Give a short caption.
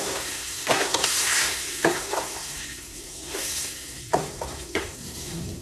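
Wooden spatula stirring chicken pieces in a frying pan of masala: faint sizzling with soft scrapes and clicks of the spatula against the pan.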